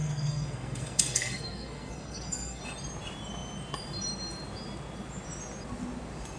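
A plastic spatula working car body filler on a 3D-printed part, with a short scrape about half a second in, over faint, scattered high tinkling tones.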